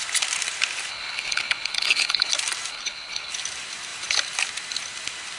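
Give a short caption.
Heat-treated wooden panel pieces being handled and shifted on a workbench, with irregular short scraping, rubbing and knocking of wood on wood.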